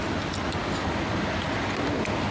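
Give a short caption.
Steady road traffic noise, with a few sharp clicks and taps.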